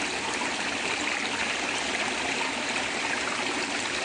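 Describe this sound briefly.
Rocky forest stream flowing steadily, water rushing and trickling between boulders.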